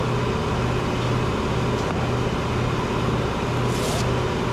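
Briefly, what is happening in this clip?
Steady low machinery hum with a slow, regular pulse.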